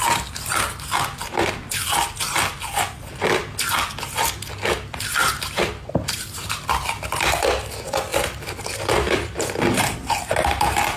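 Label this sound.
ice chewing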